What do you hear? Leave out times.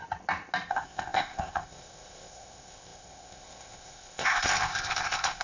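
A metal spatula stirs and scrapes garlic butter in a stainless steel skillet.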